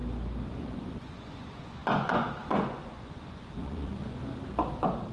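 Six sharp knocks or taps on a hard surface, in two quick groups of three, over a low steady background rumble.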